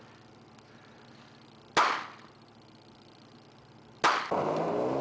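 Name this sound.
gunshots and pickup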